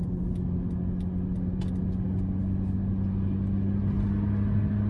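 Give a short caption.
Road and engine noise inside a car cruising on a highway: a steady low rumble.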